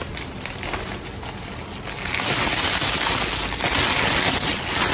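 Clear plastic gift bag crinkling as it is handled and pulled over a filled gift basket, faint at first and much louder from about halfway in.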